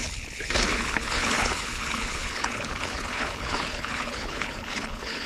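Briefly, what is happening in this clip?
Wind rushing over an action camera's microphone as a mountain bike rolls fast along a dirt and gravel trail, with tyre noise and a few sharp knocks from the bike over bumps.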